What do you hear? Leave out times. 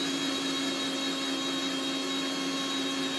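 Butterfly mixer grinder running with its steel jar, whipping eggs into a froth for mayonnaise.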